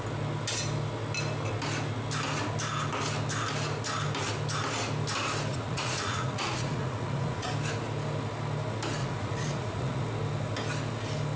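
Metal spatulas chopping and scraping ice cream mix on a frozen metal plate: irregular sharp clacks, a few a second, faster and louder near the end, over a steady low hum.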